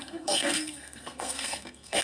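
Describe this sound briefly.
Slotted metal spoon scraping and clinking against a steel bowl while chicken pieces are mixed with curd.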